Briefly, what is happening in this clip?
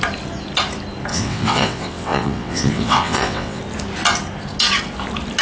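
Raw chicken pieces being mixed by hand with a wet marinade in a steel pot: soft squelching with irregular sharp clinks and knocks against the metal pot.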